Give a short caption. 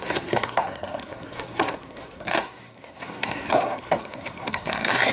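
Plastic blister packaging being crinkled, bent and pulled apart by hand to free a toy: irregular crackles, crunches and sharp clicks.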